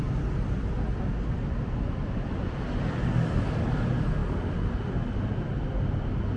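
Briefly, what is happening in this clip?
Steady traffic noise on a busy multi-lane city road.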